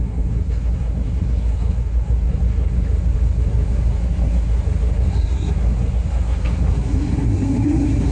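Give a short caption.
An engine running steadily, a low rumble with a constant hum.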